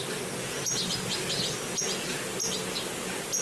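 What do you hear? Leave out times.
Juvenile European goldfinch calling.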